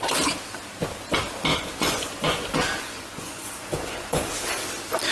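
Irregular sharp metallic clicks and knocks, about eight in five seconds, as a flat spacer bush is worked onto a motorcycle's rear wheel axle beside the drum-brake panel.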